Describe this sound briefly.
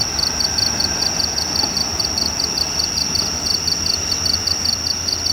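A JR Kyushu KiHa 200 series diesel railcar passing.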